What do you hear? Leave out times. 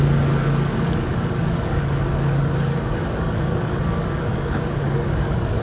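Steady rushing noise of wind and rolling motion while travelling along a street.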